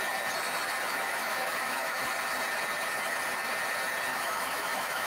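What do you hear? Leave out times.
Craft heat gun blowing steadily, a fan-driven airy hiss, as it melts white embossing powder to heat-set it over stencilled ink.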